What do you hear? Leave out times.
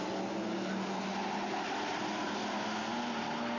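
Race car engines running laps on an oval track: a steady, loud engine drone whose pitch rises and falls gently as the cars speed up and ease off.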